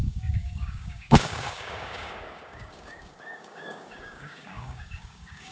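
A single loud gunshot about a second in, with a trailing echo, fired at a coyote. Low wind rumble on the microphone comes before it.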